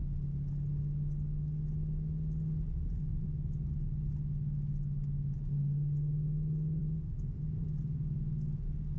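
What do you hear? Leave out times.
Roush Mustang's engine and road noise heard from inside the cabin while driving, a low steady drone whose pitch drifts gently up and down with speed.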